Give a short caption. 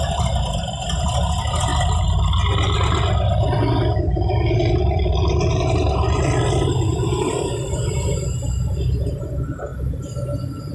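Sumitomo SH350 hydraulic excavator working: its diesel engine and hydraulics running under load as the bucket digs and swings.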